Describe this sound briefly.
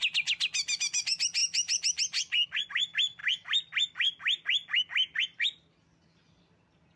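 Greater green leafbird (cucak ijo) singing in long, loud bouts of rapid repeated high notes, broken by short pauses.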